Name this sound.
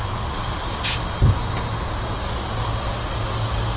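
insects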